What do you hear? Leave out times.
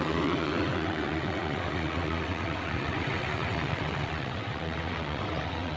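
Heavy diesel trucks climbing a steep grade, their engines working under load in a steady low drone.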